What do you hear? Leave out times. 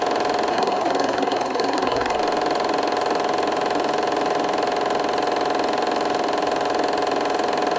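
8mm film projector running: a steady mechanical whir with constant hum tones that does not change as the pictures change.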